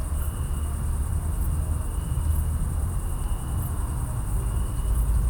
city park, Maribor - saturday night city hum and crickets